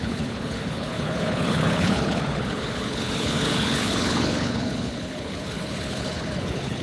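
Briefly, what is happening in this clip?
Vintage Harley-Davidson V-twin motorcycles running past at low speed one after another, the engine sound swelling and fading as each bike passes close by.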